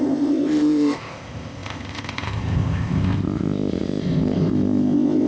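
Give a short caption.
Beta 300RR two-stroke enduro motorcycle engine at race pace, revving up hard in repeated rising pulls.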